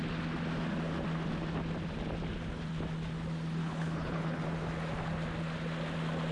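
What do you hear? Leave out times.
Motor of a narrow passenger boat running steadily under way, a constant even hum, with water rushing along the hull and wind buffeting the microphone.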